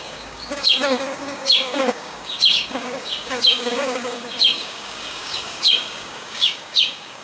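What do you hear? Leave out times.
Wasps and flies buzzing faintly around a rotten apple.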